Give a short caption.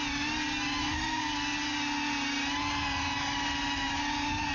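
Cinewhoop FPV drone's motors and ducted propellers whining steadily in flight, the pitch wavering with the throttle.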